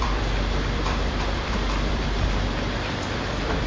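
Steady room noise in a lecture hall during a pause in speech: an even hiss with a constant low hum, picked up by the open podium microphone, with a few faint ticks.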